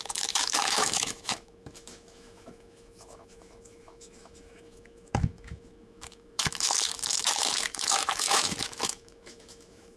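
Foil wrapper of a hockey card pack being torn open and crinkled by hand, in two bursts: one at the start and a longer one about two-thirds of the way through. A single dull thump comes in between.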